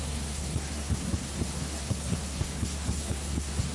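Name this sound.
electrical hum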